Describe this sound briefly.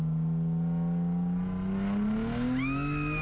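Single-turbo BMW 335i's N54 straight-six heard from inside the cabin: a steady engine note.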